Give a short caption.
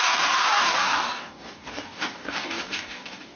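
Corded Bosch electric drill in a drill stand, drilling with quick trigger blips.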